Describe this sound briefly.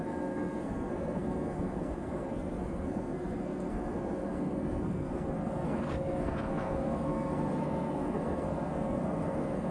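Ship's mooring winch running steadily while heaving in mooring ropes: a constant machine hum with several steady tones, with some wind on the microphone.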